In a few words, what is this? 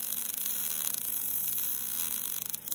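welding arc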